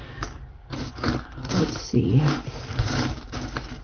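Metal rings and earrings clinking and jangling against one another as fingers rummage through a pile of jewelry, a quick run of small clicks.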